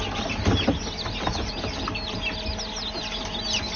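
A brood of newly hatched chicks peeping constantly: many short, high, falling chirps overlapping one another. A light knock sounds about a second in.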